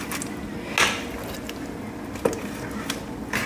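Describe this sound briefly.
Marinated raw chicken pieces being picked out of a plastic bowl by hand and set down on a metal baking sheet: irregular wet squelches and light taps, a few of them sharper.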